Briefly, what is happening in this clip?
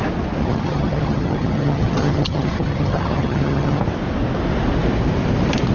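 Rough North Sea surf washing against rocks, with gusting wind buffeting the microphone.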